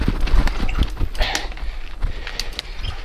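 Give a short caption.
Mountain bike rattling over a bumpy dirt trail: an irregular run of knocks and clatters, over a steady low rumble of wind on the microphone.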